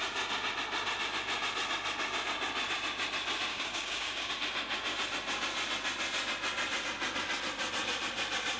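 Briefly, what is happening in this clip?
Cumbres & Toltec No. 487, a three-foot-gauge K-36 Mikado steam locomotive, working upgrade with a loud, steady rush of exhaust and running noise.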